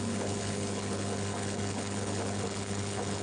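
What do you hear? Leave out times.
A steady low hum with several overtones, unchanging throughout.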